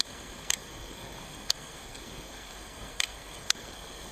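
Computer mouse clicking: five light, separate clicks at uneven intervals over a steady background hiss.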